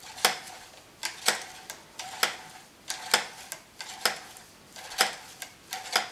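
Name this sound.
cleaning rod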